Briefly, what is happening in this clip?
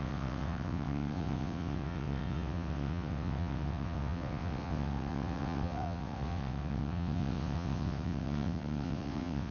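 Multi-lane highway traffic passing below.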